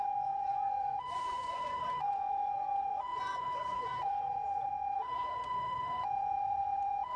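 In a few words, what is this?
siren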